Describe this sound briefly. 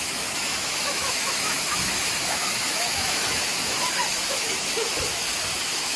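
Sea water washing around the rocks of a stony shore: a steady rushing hiss, with faint voices in the distance.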